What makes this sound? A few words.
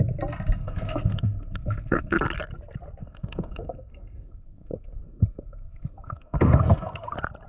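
water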